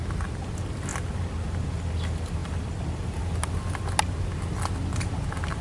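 Steady, faint low drone of a Kubota L4508 tractor's four-cylinder diesel engine heard from a distance as it works a flooded paddy on cage wheels, with a few sharp clicks over it.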